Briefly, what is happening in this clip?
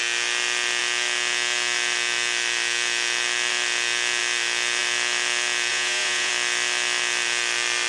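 Homemade 1.6 cc twin-cylinder boxer model diesel engine running flat out with a steady high buzz.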